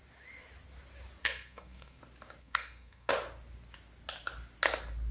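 Pink Flexi retractable dog leash being worked by hand: a string of sharp plastic clicks from its lock and reel mechanism, about seven spread over a few seconds, with low handling noise near the end.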